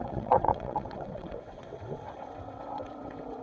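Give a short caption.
Whales calling underwater: a series of moaning calls that glide up in pitch.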